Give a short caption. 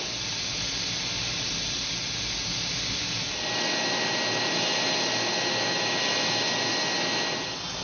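Air-turbine spindle (BIG DAISHOWA Air Power Spindle RBX 12) running at about 120,000 rpm while micro-milling hardened D2 steel with a tiny ball endmill: a steady hiss of compressed air, fuller at times.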